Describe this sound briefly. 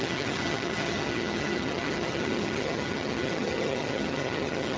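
Freight cars of a long mixed freight train rolling past at speed: a steady, loud rumble of steel wheels on rail.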